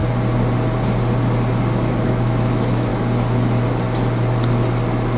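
Steady low mechanical hum of room background noise, with a faint steady higher tone over it. A single faint tick comes about four and a half seconds in.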